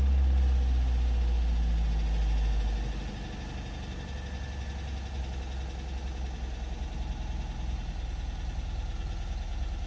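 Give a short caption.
MGB GT's 1.8-litre B-series four-cylinder engine, warmed up, idling steadily, heard from inside the cabin.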